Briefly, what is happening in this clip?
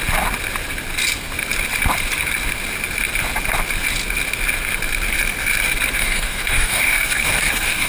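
Mountain bike riding down a rough dirt trail.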